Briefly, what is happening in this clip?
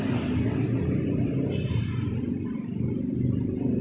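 Steady low mechanical rumble.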